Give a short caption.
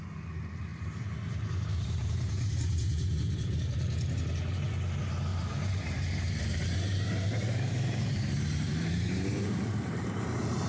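Modified cruise cars' engines rumbling continuously as they roll past.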